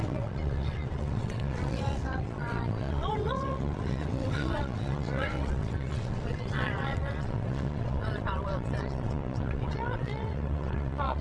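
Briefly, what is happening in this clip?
Steady low road and engine rumble inside a moving car's cabin.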